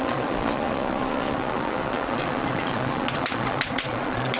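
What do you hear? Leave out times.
A steady electrical hum under crackling and rustling handling noises: paper sheets and raw minced beef being worked by gloved hands into burger patties.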